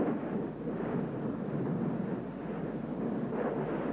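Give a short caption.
An active volcano erupting: a steady, even rush of noise with no separate blasts.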